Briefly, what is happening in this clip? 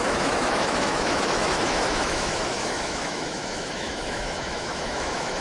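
Ocean surf: waves washing in as a steady rushing noise that swells and recedes.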